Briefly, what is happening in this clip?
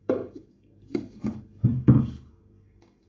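Steel kitchen vessels, a glass tumbler and a mixer-grinder jar and lid being handled: a series of about eight sharp clinks and knocks.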